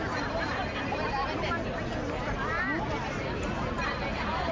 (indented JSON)
{
  "title": "Thaipark, Wilmersdorf, Berlin - people gathering for picknick",
  "date": "2017-05-21 16:35:00",
  "description": "Preussenpark / Thaipark, crowd of people gathring on a Sunday afternoon for a picknick, servrd by many sellers of asian food with improvised kitchens\n(Sony PCM D50, Primo EM172)",
  "latitude": "52.49",
  "longitude": "13.31",
  "altitude": "41",
  "timezone": "Europe/Berlin"
}